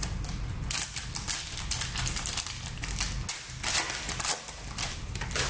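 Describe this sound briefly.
Plastic trading-card pack wrappers being torn open and handled: a continuous, irregular run of crinkling and crackling, with a steady low hum underneath.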